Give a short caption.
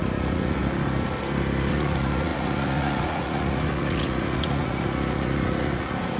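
ATV engine idling steadily.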